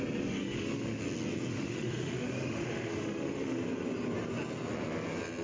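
A pack of 150cc four-stroke underbone race motorcycles racing together, many engines overlapping into one steady, loud sound.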